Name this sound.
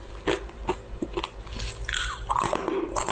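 ice crunching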